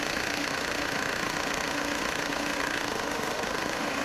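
Kia Bongo 3's D4CB 2.5-litre four-cylinder common-rail diesel idling steadily with a knock. This is a cylinder-cut test: injectors are unplugged one at a time to find the faulty one behind the knocking and black smoke.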